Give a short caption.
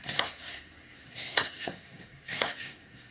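Large kitchen knife chopping sweet red peppers on a wooden cutting board.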